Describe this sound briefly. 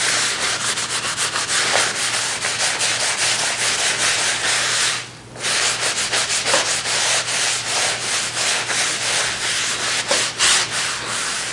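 Cloth rubbing and buffing oiled wooden utensils and a bamboo cutting board.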